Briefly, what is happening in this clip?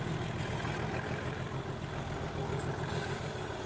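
DRS Class 37 diesel locomotive 37419 working hard under power, its English Electric V12 engine running with a loud, steady low rumble and a high turbocharger whistle on top.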